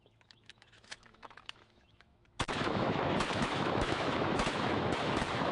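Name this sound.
shotgun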